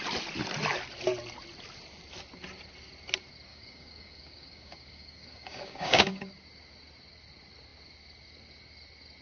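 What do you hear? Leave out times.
Night insects trilling steadily and high-pitched, over footsteps rustling and splashing through wet grass and weeds, in several bursts.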